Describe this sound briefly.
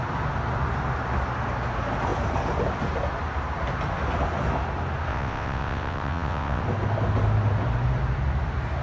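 Train at a station.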